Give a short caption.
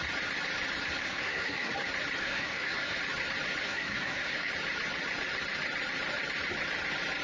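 Band sawmill machinery running steadily, a constant mechanical drone with a steady high-pitched hum.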